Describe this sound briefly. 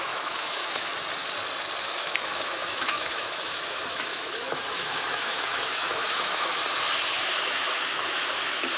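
Onion paste sizzling steadily as it fries in hot oil in a steel kadai while a steel spatula stirs it, with a few light clicks through the hiss.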